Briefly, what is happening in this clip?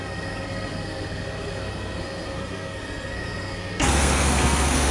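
Steady aircraft engine drone with several fixed whining tones over a low rumble, the sound of the aircraft filming the overhead view.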